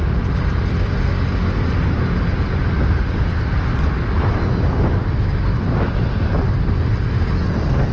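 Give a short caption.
Riding noise from a motor scooter at road speed: steady wind rumble on the microphone over the scooter's engine and the tyres and engines of surrounding traffic.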